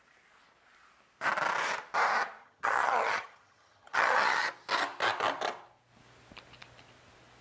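A hand rubbing sheathing tape down onto the seam between rigid foam insulation boards. It makes four rasping strokes of about half a second each, then a run of quicker, shorter strokes that stops about five and a half seconds in.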